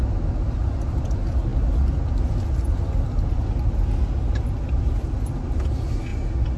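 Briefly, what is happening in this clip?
Steady low rumble of road and engine noise heard from inside a moving car.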